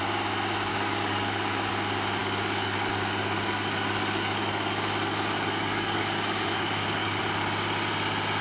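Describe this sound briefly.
Diesel engine of a 120 hp SJH tractor running steadily while it pulls a moldboard plough through the soil.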